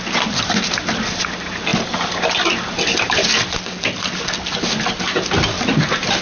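Horse licking and lip-smacking at a wooden stall ledge, cleaning up spilled bran mash: a quick, irregular run of wet clicks and smacks.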